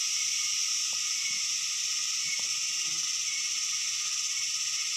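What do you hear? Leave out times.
Steady high-pitched insect chorus, like cicadas or crickets, with a few faint ticks from handling.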